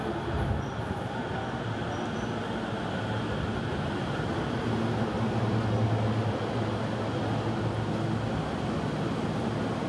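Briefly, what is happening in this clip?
A JR Chuo-Sobu Line local electric train pulling into the station.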